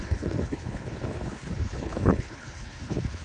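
Wind buffeting the microphone outdoors, an irregular low rumble that rises and falls in gusts, with one stronger gust about two seconds in.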